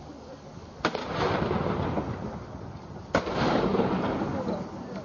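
Field gun firing blank rounds: two sharp, loud bangs a little over two seconds apart, each trailing off in a rumble that lasts more than a second.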